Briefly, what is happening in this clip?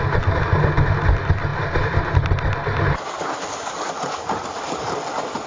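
Plastic sled sliding over packed snow.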